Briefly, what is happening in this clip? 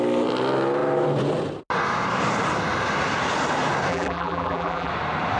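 A sports-car engine accelerating.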